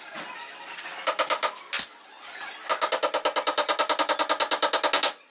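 Claw hammer striking the top edge of a laminated particleboard cabinet: a few separate blows, then a fast run of light taps, about ten a second for over two seconds, and two more blows near the end.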